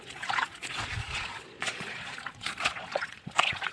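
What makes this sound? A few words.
water splashing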